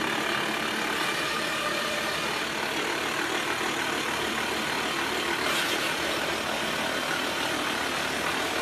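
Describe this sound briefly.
DT1-14 drilling rig's hydraulic rock drill hammering into a rock face.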